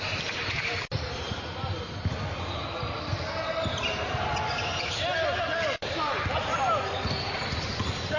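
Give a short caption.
Live game sound in a large, echoing gym: basketballs dribbling on a hardwood court with players' and spectators' shouts, in several short clips cut together.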